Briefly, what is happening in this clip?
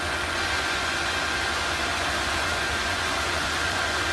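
Small induction heater running steadily while melting bronze in a graphite crucible: an even, fan-like hiss with a thin steady high whine and a low hum.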